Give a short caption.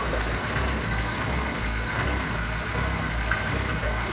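Mercedes-Benz 307D's four-cylinder diesel engine idling steadily.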